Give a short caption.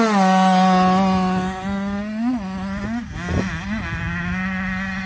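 Small KTM dirt bike engine revving up and down as it rides across a grass field, the pitch rising and falling with the throttle.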